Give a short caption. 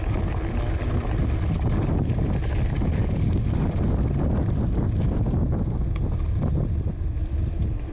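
Wind buffeting the microphone and tyres rolling over a gravel road as a mountain bike descends fast downhill: a loud, steady rumble with a constant drone running through it.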